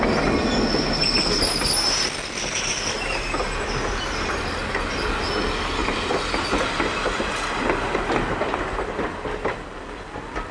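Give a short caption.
Diesel locomotive's multi-note air horn sounding in blasts with two short breaks.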